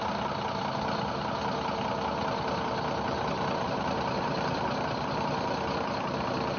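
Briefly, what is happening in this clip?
Diesel tour coach idling steadily: a constant engine drone with a faint steady whine on top.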